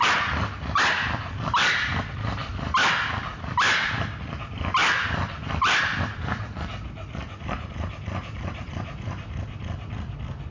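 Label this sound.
dog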